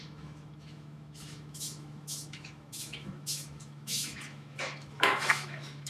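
Irregular short rustling and brushing noises, about two a second and louder toward the end, from hands and a shirt rubbing against a clip-on microphone while signing. A steady low electrical hum runs underneath.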